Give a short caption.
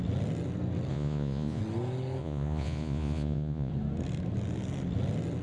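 Many six-cylinder demolition derby cars running at once, their engines revving with pitches rising and falling over one another, and scattered metal crunches as cars hit each other.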